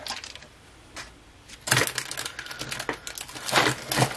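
Hand-pump spray bottle spritzing water onto the cut paper towel to wet it: several quick squirts, each a sharp click with a short hiss, in small groups about a second apart, loudest near the end.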